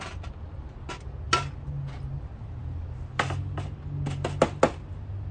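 Metal fork clinking and tapping against a stainless steel saucepan and a metal sheet tray while bismuth crystals are picked out of the molten bismuth: several sharp clicks, the loudest about one and a half seconds in and a quick pair near the end.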